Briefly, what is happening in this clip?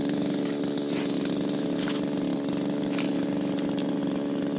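Shindaiwa power broom's two-stroke engine running with the paddle sweeper head on grass.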